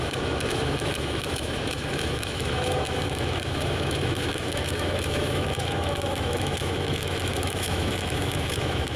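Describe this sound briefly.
Stick (SMAW) welding arc on aluminium plate with an aluminium electrode, crackling and spitting continuously, over a steady low hum.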